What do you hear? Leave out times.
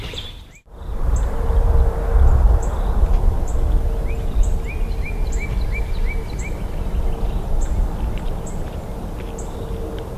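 Compound bow shot at a feral hog.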